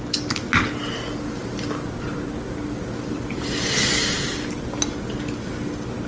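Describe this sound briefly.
Plastic baby spoon clicking against a plastic bowl.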